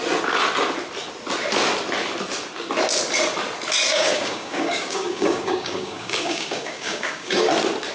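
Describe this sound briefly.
Light plastic toys clicking and clattering on a tiled floor as a baby macaque picks through them, several separate knocks, with the monkey's short small calls now and then.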